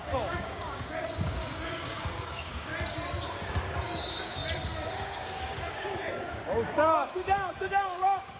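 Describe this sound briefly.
A basketball bouncing on a hardwood gym floor during play, with the chatter of players and spectators echoing through a large indoor hall.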